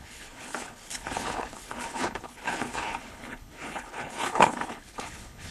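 A plastic jug noisemaker rattling, crinkling and knocking irregularly as it is shaken and rubbed against a saddled horse, with a couple of sharper knocks, one at the start and one about two-thirds of the way in.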